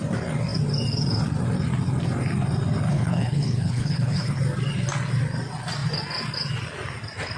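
Night insects such as crickets chirping in short, high, repeated pulses over a louder low, steady rumble, with a few sharp clicks after the middle.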